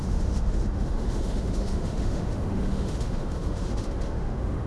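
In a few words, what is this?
rumble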